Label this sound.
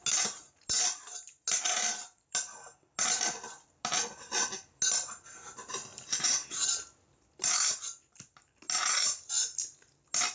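spoon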